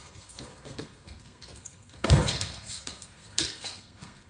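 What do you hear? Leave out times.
A dog with a cardboard box stuck on its head bumps about on a hard laminate floor, and the box knocks and scrapes several times, with light ticks between.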